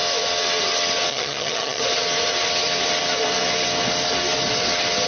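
Pressure washer running steadily, its pump giving a constant machine whine while the water jet hisses against a plastic headlight lens, rinsing off soapy foam.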